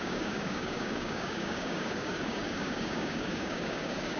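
Muddy rain runoff in a seasonal creek pouring over a small stone weir and cascading down the rocks, a steady rush of water.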